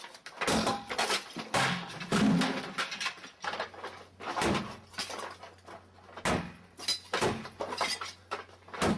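A concrete wall being smashed: repeated hard blows, about one a second, each with the crack of breaking concrete and fragments clattering down.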